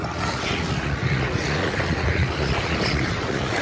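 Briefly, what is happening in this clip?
Motocross bikes' engines racing, several at once, their pitch climbing and falling as the riders rev through the track.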